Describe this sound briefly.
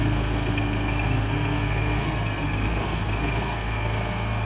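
Truck engine running steadily while it powers the hydraulic loading frame that lifts a portable storage container.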